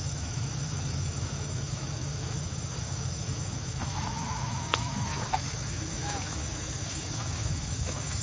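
Steady high-pitched drone of insects, over a low rumble, with a few faint short chirps about halfway through.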